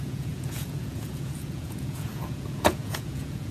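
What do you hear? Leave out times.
String and wooden craft sticks being handled while a knot is tied: scattered light clicks and rustles over a steady low room hum.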